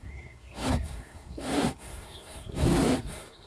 Horse sniffing. Recorded with a Tascam DR-40x